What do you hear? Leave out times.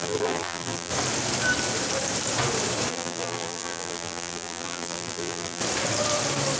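Chopped onions sizzling in hot oil in a metal kadai, being sautéed until translucent.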